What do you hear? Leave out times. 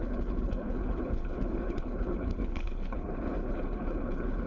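Steady wind buffeting on the microphone of a handlebar-mounted camera, with tyre rumble on asphalt, from a bicycle descending a mountain road at speed.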